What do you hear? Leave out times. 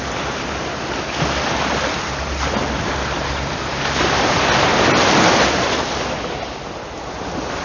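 Gentle sea waves lapping onto a sandy beach and washing back, rolling small stones as the water recedes.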